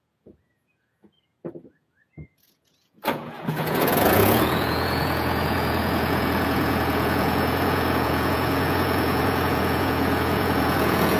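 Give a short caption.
John Deere tractor's diesel engine running steadily, with a thin whine that climbs slowly in pitch.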